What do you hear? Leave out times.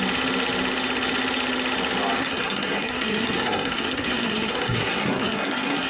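Film projector running: a steady mechanical whirr over a constant low hum.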